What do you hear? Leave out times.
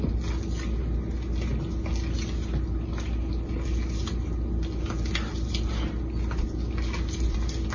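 A hand kneading and squeezing a thick batter of rice flour and blended dry cheese in a ceramic bowl: soft, irregular wet squishing and small clicks, over a steady low hum.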